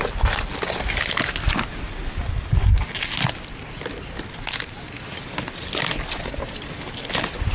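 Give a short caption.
Irregular crackles and sharp snaps, about a dozen, like dry plant matter being handled, over a low rumble and thumps from the hand-held microphone moving.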